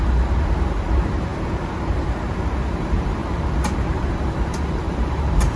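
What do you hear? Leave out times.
Steady low rumble of an airliner's flight deck while it taxis after landing.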